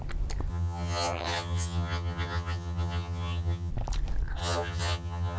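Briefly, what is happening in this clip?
Close-miked eating: repeated biting and chewing with short, irregular mouth clicks and smacks, along with bamboo chopsticks scraping and tapping in a plastic takeaway box. A steady low hum runs underneath.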